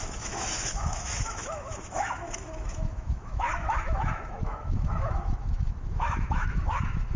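A dog giving short yips and whines in quick runs, a cluster about three and a half seconds in and another near the end, over low thumps on the microphone.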